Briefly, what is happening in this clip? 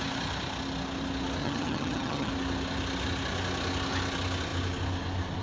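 Heavy engines idling aboard a roll-on/roll-off ferry.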